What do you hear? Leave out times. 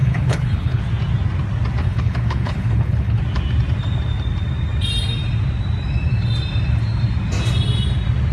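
Steady low rumble of road traffic.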